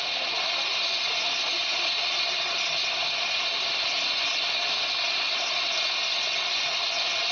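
Steady hiss of steam escaping from a standing miniature steam locomotive, one even, unbroken rush with no chuffing.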